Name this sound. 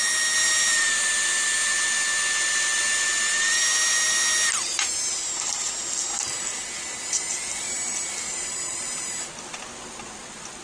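3D pen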